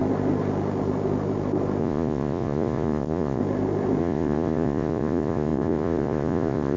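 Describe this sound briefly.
A fishing boat's engine running steadily, an even drone that does not change.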